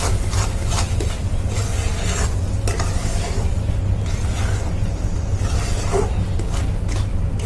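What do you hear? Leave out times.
Metal spatula stirring and scraping thick bottle gourd halwa around a metal kadhai on the flame, with scattered clicks of the spatula against the pan over a steady low hum.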